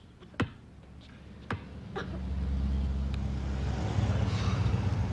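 A basketball bounced on asphalt three times, then a low vehicle engine rumble that swells in from about two seconds in, like a car or bus passing by.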